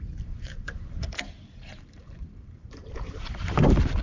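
A few light clicks over quiet water, then about four seconds in a sudden loud splash and rush of noise as a bass strikes a topwater frog and the hook is set.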